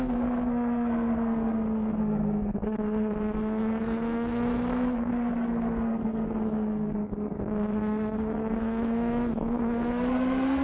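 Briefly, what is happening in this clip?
Benelli 600i motorcycle's inline-four engine running under way at riding speed, its pitch rising and easing gently several times.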